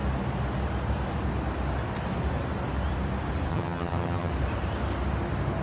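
Steady outdoor city ambience: an even, low rumble of distant road traffic with no distinct events.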